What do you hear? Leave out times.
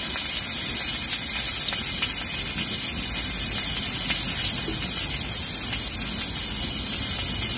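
Beef sizzling on a mini griddle set on a wood stove: a steady frying hiss with a few sharp pops.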